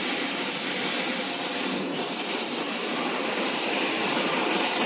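Portable industrial spot air conditioner running, with a loud steady rush of air from its flexible cold-air duct that cuts in sharply, dips briefly about halfway through, and stops at the end. The machine's lower fan hum runs underneath.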